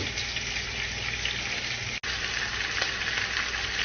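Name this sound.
frying food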